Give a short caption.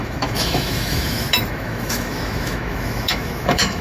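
Steel lug wrench clinking against the lug nuts of a steel wheel as a stiff nut is worked loose.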